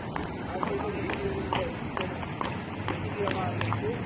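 Footsteps of several people walking on hard paving, sharp shoe clicks at about two a second, with voices in the background.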